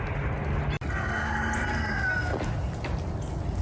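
A rooster crowing once, faintly, in one long call that starts a little after a second in and falls slightly at its end, over a low steady rumble.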